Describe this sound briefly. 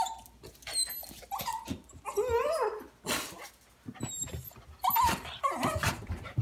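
Coton de Tulear whining and whimpering in excitement over treats: short, high cries that bend up and down, with clicks and knocks between them.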